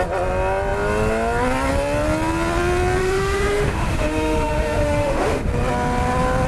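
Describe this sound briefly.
BMW S1000's inline-four engine accelerating hard through the gears.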